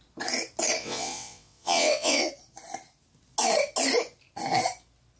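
A person coughing close by: about eight short, harsh coughs in three bouts of two or three.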